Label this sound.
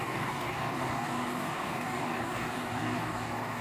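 tractor engine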